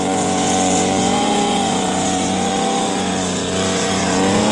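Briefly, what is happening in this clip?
Backpack brush cutter's small petrol engine running at high speed while its cutting head mows tall grass.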